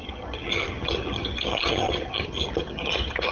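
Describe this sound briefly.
A person chewing a mouthful of lavash and pork head cheese close to the microphone: faint, irregular soft clicks and smacks of the mouth.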